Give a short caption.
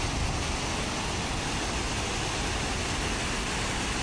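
Steady rush of a small waterfall: water from a dam in monsoon flood spilling over its far end and falling.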